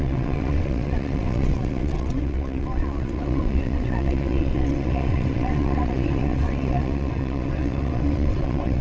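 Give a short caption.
Steady road and engine rumble heard from inside a moving car's cabin.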